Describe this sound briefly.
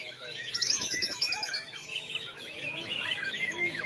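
Several caged white-rumped shamas (murai batu) singing at once in a contest round, fast varied whistled phrases overlapping.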